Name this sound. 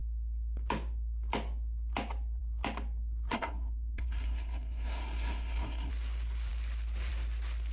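food preparation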